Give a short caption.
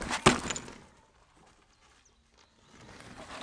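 Veteran Patton electric unicycle riding past over a dirt and gravel trail, its tyre crunching.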